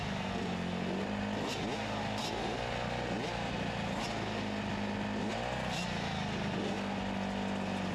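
Several motocross bikes idling together at the starting gate, their riders blipping the throttles in repeated short revs that rise and fall in pitch.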